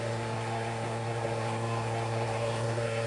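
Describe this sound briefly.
Bobcat T190 compact track loader's diesel engine running steadily while the loader moves, with a thin high whine over the engine note.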